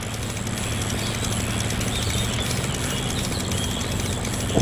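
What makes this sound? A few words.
ambience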